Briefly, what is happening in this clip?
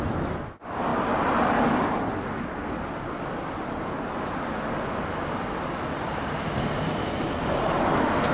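Tosaden streetcar running along street-level tracks among passing road traffic.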